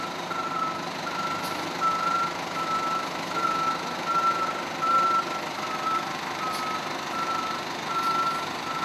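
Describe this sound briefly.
Fire engine's back-up alarm sounding a steady, evenly repeated beep as the rig reverses, over its diesel engine running.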